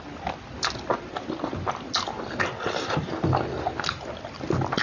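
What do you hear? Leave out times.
Close-miked chewing of pork stomach and intestine with rice.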